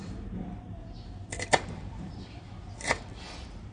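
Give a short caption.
Chef's knife chopping through lemongrass stalks onto a wooden cutting board.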